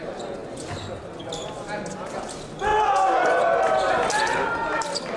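Sports-hall sounds at a fencing piste: scattered knocks and footsteps on the floor, then, about halfway through, a louder stretch of several voices at once.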